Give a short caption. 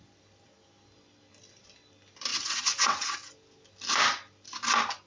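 Kitchen knife slicing rolled lettuce leaves into strips on a plastic cutting board.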